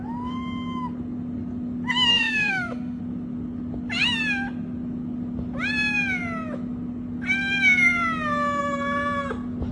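Young grey cat meowing five times, most calls falling in pitch; the first is soft and the last is long and drawn out.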